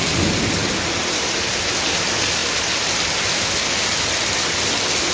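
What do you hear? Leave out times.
A heavy rainstorm: the steady hiss of a downpour on clay roof tiles and a flooded street.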